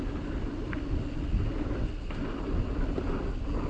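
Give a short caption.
Yeti SB140 mountain bike rolling fast down a rough dirt trail: tyres running over dirt and rock with a steady rattle and many small clicks from the chain and frame, and a low wind rumble on the camera's microphone.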